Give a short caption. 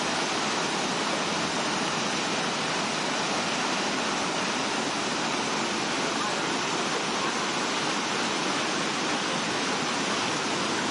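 Muddy floodwater rushing and churning over a low concrete dam spillway: a loud, steady rush of white water.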